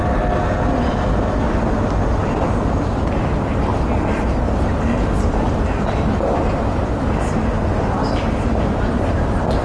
brüsseler platz - autumn
brüsseler platz, autumn, cold, almost freezing, people pass quickly, steps, summer's gone
Köln, Deutschland, 14 October 2009